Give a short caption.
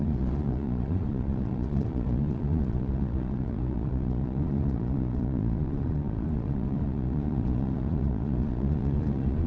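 Car driving along a road, heard from inside the cabin.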